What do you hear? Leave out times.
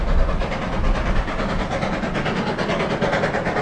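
Baldwin AC16 steam locomotive approaching and passing close by, its running sound building steadily louder.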